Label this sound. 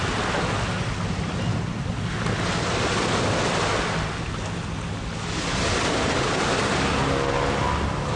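wind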